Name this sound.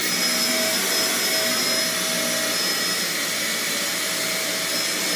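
vacuum cleaner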